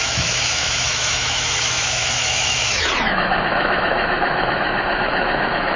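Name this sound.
massage gun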